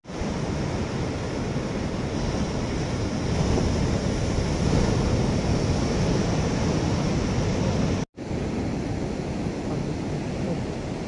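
Ocean surf breaking on the beach below, a steady rushing wash, mixed with wind buffeting the microphone. The sound cuts out completely twice, for an instant each time.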